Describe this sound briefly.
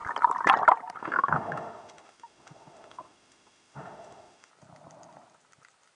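Muffled underwater handling noise picked up by a submerged camera.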